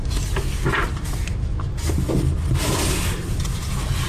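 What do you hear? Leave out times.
Pages of a hardcover sketchbook being turned and smoothed by hand: irregular paper rustling and rubbing, with a few sharp clicks.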